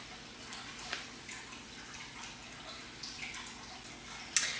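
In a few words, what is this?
rustling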